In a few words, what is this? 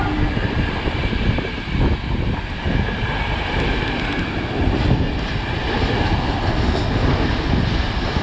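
passenger train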